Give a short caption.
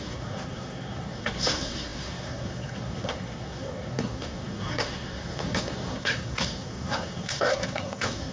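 Steel dishes, bowls and utensils clinking and knocking at irregular intervals, some strikes ringing briefly, over a steady low background.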